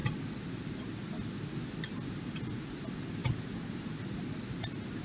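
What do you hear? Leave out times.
Computer mouse clicking.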